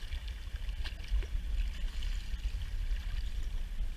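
Water splashing and trickling as a rainbow trout thrashes at the surface and is scooped into a landing net, over a steady low rumble.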